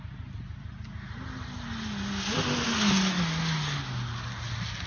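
Audi R8's V10 engine in a high-speed flyby: the engine note grows as the car approaches, peaks about two and a half seconds in with a burst of tyre hiss off the wet track as it passes, then drops in pitch as it pulls away.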